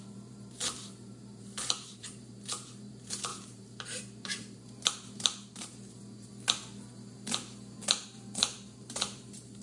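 Knife chopping a red onion on a plastic cutting board: sharp taps of the blade hitting the board, irregular at about two a second, over a steady low hum.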